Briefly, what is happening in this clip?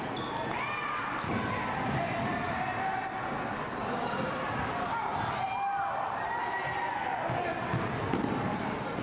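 Basketball game on a hardwood gym floor: the ball bouncing and short high-pitched sneaker squeaks, over steady crowd chatter and shouts that echo in the large gym.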